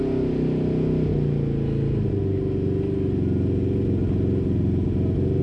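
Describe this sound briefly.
Polaris RZR side-by-side's engine running under throttle as it drives a dirt trail.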